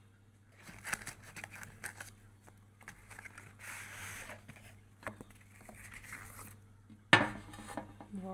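Cardboard perfume box and wrapping being handled: scattered rustling and scraping as the bottle is slid out of the box. About seven seconds in, a single sharp knock as the glass perfume bottle is set down on a glass tabletop.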